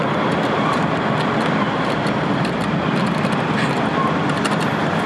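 Steady city traffic noise, with a few light clicks from an elevator call button being pressed over and over.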